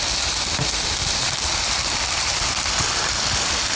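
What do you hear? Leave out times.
Breakfast cooking on a small wood-burning camp stove: a steady sizzling hiss with a few sharp pops.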